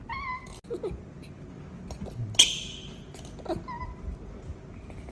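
A baby monkey gives two short, high squeaky calls, one about half a second in and another about three and a half seconds in. About two and a half seconds in comes a sharp knock with a brief scrape, the loudest sound, from a kitchen knife cutting avocado over a ceramic plate.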